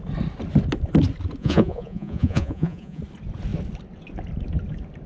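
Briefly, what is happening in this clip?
Wind on the microphone and water against a fishing kayak's hull, under frequent short knocks and clicks of gear being handled on deck.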